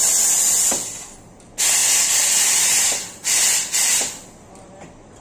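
Steam wand of a La Marzocco espresso machine blasting steam into the open air in three loud, high hisses that start and stop abruptly, the wand being purged before the milk is steamed.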